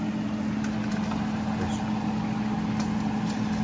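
A steady machine hum holding one low pitch, with a few faint light clicks about three seconds in.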